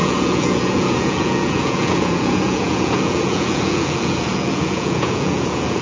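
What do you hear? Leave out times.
JCB backhoe loader's diesel engine running steadily under load as the backhoe arm digs mud, a continuous even drone.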